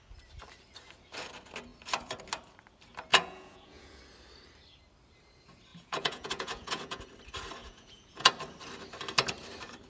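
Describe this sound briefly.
Irregular clicks and rustling handling noise, coming in two bunches.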